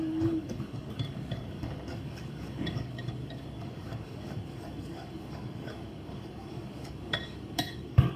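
A spoon stirring thick flour batter in a bowl, a soft steady scraping, with a few sharp knocks of the utensil against the bowl near the end.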